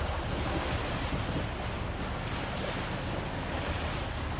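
Wind buffeting the microphone over the rush and slap of choppy seawater along a moving boat's hull, with a low steady rumble underneath.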